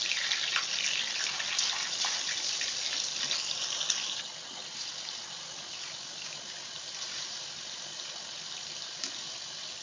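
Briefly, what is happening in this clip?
Fish frying in ghee in a pan on a small gas stove.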